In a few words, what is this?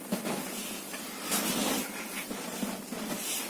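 footsteps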